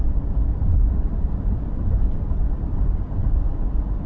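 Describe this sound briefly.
Steady low rumble of a car driving at highway speed, road and engine noise heard from inside the cabin.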